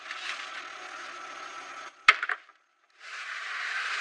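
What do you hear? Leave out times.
Vacuum-sealed packs of meat being handled and laid into a clear plastic refrigerator drawer: plastic rustling and sliding in short spells.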